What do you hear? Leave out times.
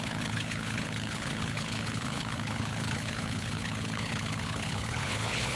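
Hawker Hurricane's Rolls-Royce Merlin V12 engine running on the ground, propeller turning.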